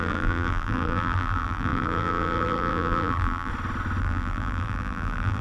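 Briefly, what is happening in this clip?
Small dirt bike engine running while riding, its revs rising and falling several times.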